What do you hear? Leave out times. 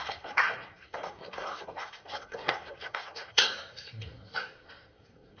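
Metal ladle scraping and tapping against a metal kadai while tomato paste is stirred into fried onions.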